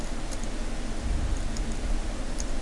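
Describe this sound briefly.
Computer keyboard keys clicking in short, irregular runs, with a few soft low thumps, over a steady low hum.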